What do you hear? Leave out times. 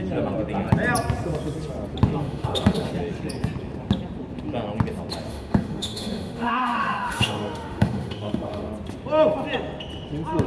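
A basketball bouncing on an outdoor hard court in irregular thuds, with players' voices calling out over the play.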